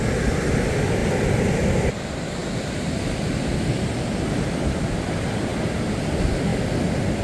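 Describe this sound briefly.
Small waves breaking and washing up a sandy beach: a steady rushing wash that rises and falls slowly in loudness, with a low rumble of wind on the microphone.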